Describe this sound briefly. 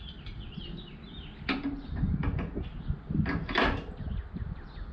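Handling noise from metal mower-deck pulleys and parts.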